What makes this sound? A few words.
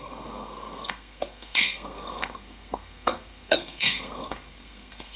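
lighter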